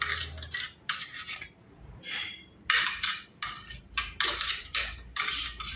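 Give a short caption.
Metal spoon scraping and clinking against the stainless-steel bowl of an electric grinder as thick ground peanut paste is scooped out, in many short strokes.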